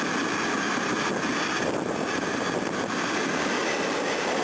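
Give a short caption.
Freight train approaching and passing through the station at speed.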